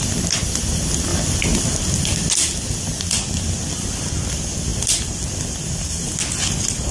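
Wood fire crackling: a low steady rush with scattered sharp pops, the loudest about two and a half seconds in.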